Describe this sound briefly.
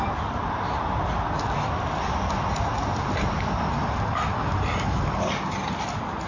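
A dog scuffling and pulling during a game of tug-of-war on a toy, faint irregular taps and movement over a steady background noise.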